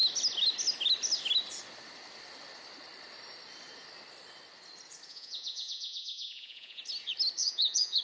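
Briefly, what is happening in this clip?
Birds singing.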